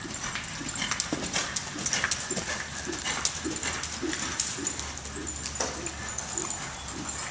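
A quarter horse's hoofbeats on soft arena dirt at a lope, a run of dull thuds mixed with scattered sharper clicks and knocks.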